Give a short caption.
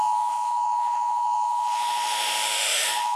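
Emergency Alert System two-tone attention signal, two steady tones sounding together, played through a small portable emergency radio's speaker.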